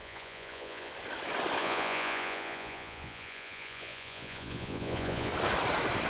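Small waves breaking and washing up a pebble beach, swelling twice, about one and a half and five and a half seconds in. Wind rumbles on the microphone in the second half.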